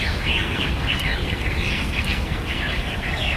鐵漢堡, Lieyu Township - Abandoned military sites
Birds singing, Traffic Sound, Abandoned military sites
Zoom H2n MS+XY
金門縣 (Kinmen), 福建省, Mainland - Taiwan Border, 4 November 2014, 08:34